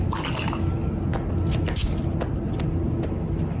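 Close-microphone hair handling: scattered soft crackles and clicks of hair being touched and worked, with one sharper, louder crackle about two seconds in, over a low steady hum.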